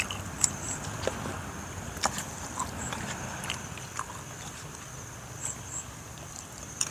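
Eating sounds: a metal spoon clicking against a small sauce bowl and scraping through food on a banana leaf, with chewing. Sharp clicks come every second or two over a steady high-pitched drone.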